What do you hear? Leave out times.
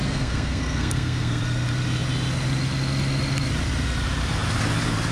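Triumph Street Triple 675's inline three-cylinder engine, fitted with an Arrow exhaust, pulling away and riding on, its pitch rising and falling again and again as it accelerates and shifts gears.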